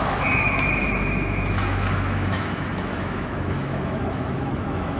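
A referee's whistle blown once, a single steady high note held for about a second and a half, over a steady background din with a few sharp clicks.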